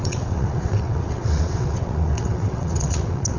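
Small parts of a Watts 009 backflow preventer's relief-valve diaphragm assembly being handled by hand as the nut is taken off its threaded stem. There are faint scrapes and a few light metallic clicks, more of them in the second half, over a steady low hum.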